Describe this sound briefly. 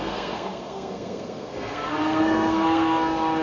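Cattle mooing.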